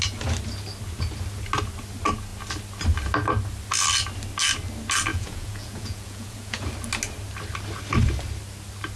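Small bit ratchet clicking in short, irregular spells as the ignition coil's mounting screws on a Husqvarna 44 chainsaw are tightened, fixing the coil at its 0.3 mm air gap to the flywheel. The busiest run of clicks comes around the middle.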